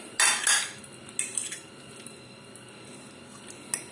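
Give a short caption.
A spoon clinking and scraping against a plate as filling is pushed off it.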